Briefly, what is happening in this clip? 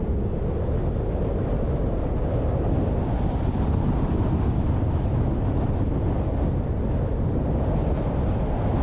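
Road and wind noise of a car driving.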